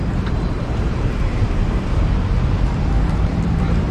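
Steady low rumble of wind buffeting the camera's microphone.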